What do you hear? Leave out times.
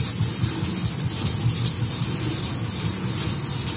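Tojiro Shirogami nakiri's carbon-steel edge stroked rapidly back and forth on a wet King 6000-grit whetstone with light pressure.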